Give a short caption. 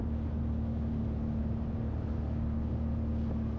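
Jet ski engine running steadily under way.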